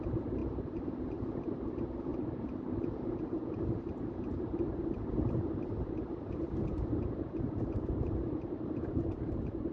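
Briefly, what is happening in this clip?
Steady road noise of a car driving at highway speed, heard inside the cabin: tyre noise on the road with a constant low hum.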